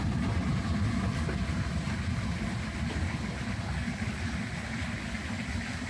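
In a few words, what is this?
gas burner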